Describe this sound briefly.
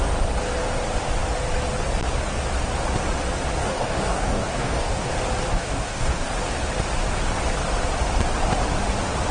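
Steady rushing hiss with a low rumble, wind on the nest-camera microphone.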